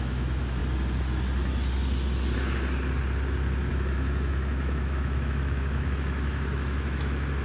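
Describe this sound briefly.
Oil tanker truck's engine running with road and tyre noise, heard from inside the cab as it drives.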